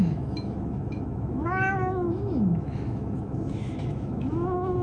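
Domestic cat meowing in long drawn-out calls: the end of one just at the start, a full meow about one and a half seconds in that drops in pitch as it ends, and another starting near the end.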